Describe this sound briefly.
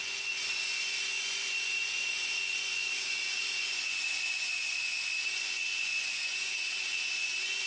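Old electric drill boring into a concrete-block wall.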